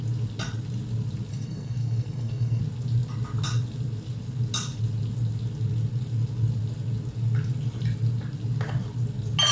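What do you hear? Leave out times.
A metal spoon clinking against spice jars and a pot as spices are spooned into tomato sauce: a handful of sharp, scattered clinks and light scrapes over a steady low hum.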